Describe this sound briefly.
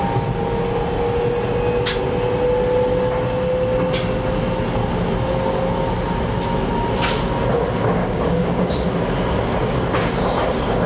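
Z50000 electric multiple unit running at about 110 km/h, heard from the driver's cab: a steady rumble of wheels on rail with scattered sharp clicks.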